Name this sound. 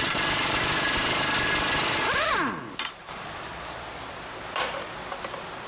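impact wrench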